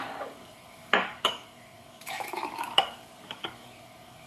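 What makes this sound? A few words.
glassware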